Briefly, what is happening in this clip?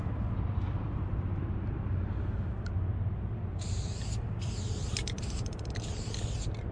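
Aerosol spray-paint can hissing in several short bursts with brief gaps, over a steady low rumble.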